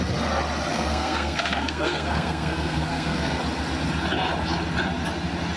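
Heavy diesel engines of hydraulic excavators running steadily under load, a low pulsing rumble, with a few light knocks.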